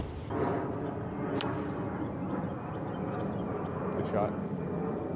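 A sharp single click about one and a half seconds in, the crack of a golf club striking the ball, with a lighter tap before it and faint voices in the background.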